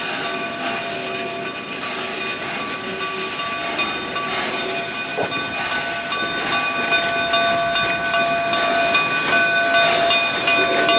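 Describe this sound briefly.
Narrow-gauge K-36 steam locomotive 487.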